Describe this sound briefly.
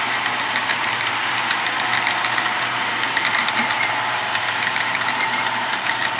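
Model train cars rolling past on the layout track, their small metal wheels clicking and clattering over the rails in a quick, busy patter.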